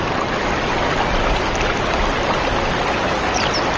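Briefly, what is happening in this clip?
Running water of a mountain stream: a steady, even rush with small splashes and gurgles scattered through it.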